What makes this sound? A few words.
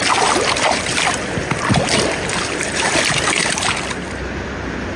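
water splashing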